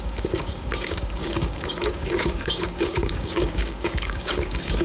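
A spatula stirring thick white glue and lotion in a metal mixing bowl. It makes soft wet squelches and scrapes against the bowl in uneven strokes, a couple to a few a second.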